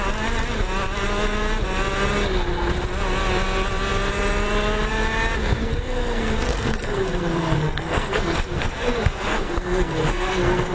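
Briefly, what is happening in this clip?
KZ shifter karts racing: their 125cc two-stroke engines rise in pitch, drop back, and rise again, over and over through the gears.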